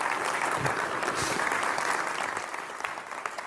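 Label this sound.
applause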